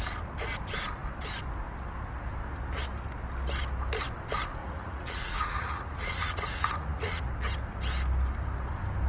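Cold steam engine of a model steam launch turning over unevenly in irregular puffs and clicks, over a steady low rumble. Steam is condensing in the cold engine, and the water must be discharged before it runs smoothly.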